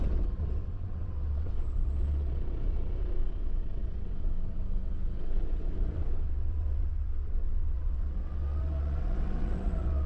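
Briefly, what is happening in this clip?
Classic Hymer motorhome's engine and road rumble heard from inside the cab while driving. The engine note rises and falls several times as it speeds up and slows down.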